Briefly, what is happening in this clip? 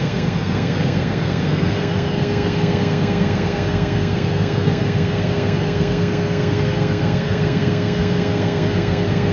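Steady cabin roar of an MD-80 airliner on descent, air rushing over the fuselage with the engines running.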